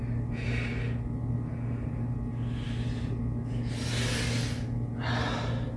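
A man breathing hard while he squats and stretches: four separate breaths in and out, the longest and loudest about four seconds in. A steady low hum runs underneath.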